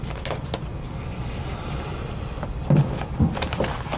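Trading cards being handled: light clicks and a faint slide of a card in a plastic sleeve, then a soft thump on the table about three seconds in, followed by a few small clicks.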